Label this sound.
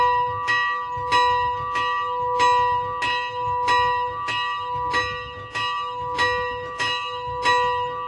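church bell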